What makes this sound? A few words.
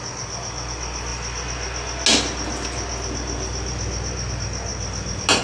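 ladle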